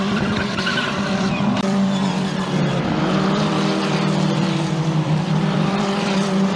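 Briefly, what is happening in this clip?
A pack of Ford MSA Formula single-seater race cars passing one after another on track, engines revving and changing gear, their notes overlapping and stepping up and down in pitch.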